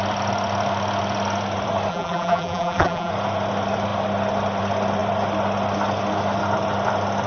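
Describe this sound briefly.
Intex 6.2 kg washing machine's wash motor running with a steady hum, churning the water in the wash tub with no pause or reversal: the pulsator turns one way only, a fault traced to a bad wash timer.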